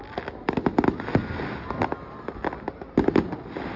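Aerial fireworks bursting: a rapid series of sharp bangs, densest about a second in and again about three seconds in.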